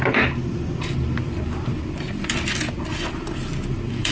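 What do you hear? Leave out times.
Fishing tackle handled on a work table.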